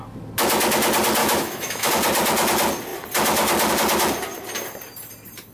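M2 Browning .50-calibre heavy machine gun firing three bursts of rapid automatic fire, each about a second long, with short pauses between them.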